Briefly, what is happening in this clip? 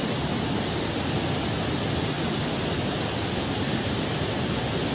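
Muddy floodwater rushing in a swollen river, a loud steady rush.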